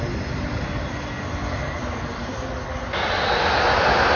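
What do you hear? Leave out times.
Saab JAS 39 Gripen fighter's jet engine running as the jet moves along the runway. The sound is steady.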